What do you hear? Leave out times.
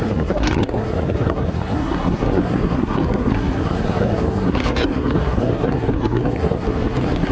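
Steady rush of wind on the microphone mixed with the road and tyre noise of a car driving at freeway speed, with occasional light ticks.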